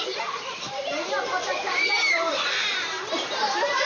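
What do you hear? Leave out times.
Children shouting and playing, their high voices overlapping.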